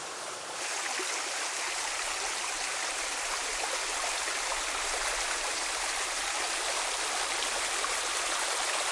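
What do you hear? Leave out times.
Shallow stream running over stones.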